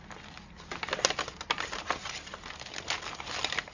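Paper pages of a handmade journal being turned and handled, rustling and crinkling in small irregular bursts from about a second in.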